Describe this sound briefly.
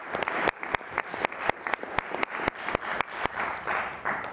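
Audience applauding as the performers walk onto the stage.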